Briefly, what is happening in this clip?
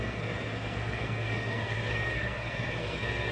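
Small Dynapac tandem road roller running steadily as it drives over gravel: a low engine drone under a steady high whine.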